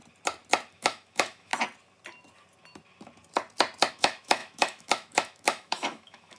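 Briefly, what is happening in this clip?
Kitchen knife slicing vegetables on a wooden cutting board.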